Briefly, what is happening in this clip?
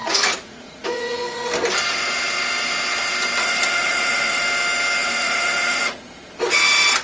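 Epson Stylus Color 440 inkjet printer at work: its motors whine at several steady pitches, with clicks between movements.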